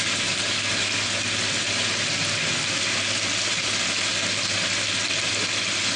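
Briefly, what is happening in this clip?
Sliced onions and garlic sizzling steadily in butter in an aluminium pot.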